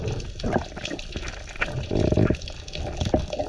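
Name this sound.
underwater water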